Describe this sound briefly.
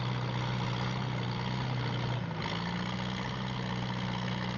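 Farmall H tractor's four-cylinder engine running steadily under load as it pulls a weight-transfer sled at low speed.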